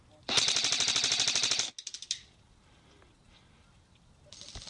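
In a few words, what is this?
airsoft gun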